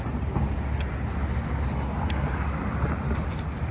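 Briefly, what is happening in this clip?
City street traffic noise: a steady low rumble of passing cars, trucks and buses, with a few faint ticks.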